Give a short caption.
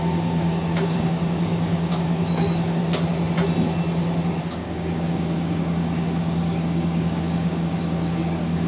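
2011 Okuma LB4000 EX CNC lathe running idle with a steady hum.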